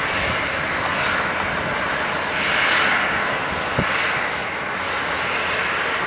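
Airbus A320-200 jet engines on final approach: a steady rushing jet noise that swells a little about two and a half seconds in, with one short click about three and a half seconds in.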